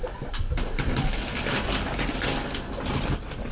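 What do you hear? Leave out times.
Baby guinea pigs scurrying and popcorning over wood shavings and hay: a busy rustling patter of small feet.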